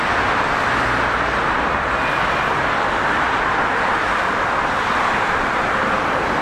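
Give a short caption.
Continuous highway traffic noise, a steady rush of cars and trucks passing on a multi-lane motorway.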